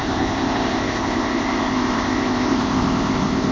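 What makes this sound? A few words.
tractor engine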